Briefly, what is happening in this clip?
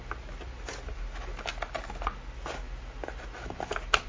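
Trading cards and their packaging being handled.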